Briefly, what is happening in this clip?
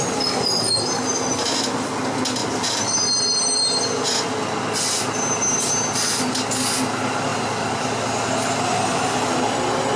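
Heuliez GX 417 articulated bus heard from a passenger seat inside while riding: the engine runs and changes pitch with the gears over steady road rumble.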